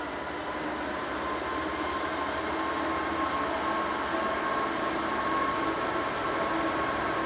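Approaching diesel locomotive: a steady engine drone carrying a few held tones, growing slowly louder as it nears.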